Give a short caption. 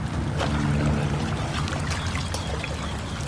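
Water splashing and sloshing around people in a lagoon, over a steady low hum.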